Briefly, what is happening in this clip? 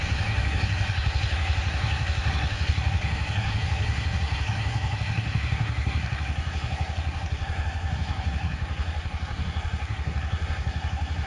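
Honda CB250F's single-cylinder engine idling steadily.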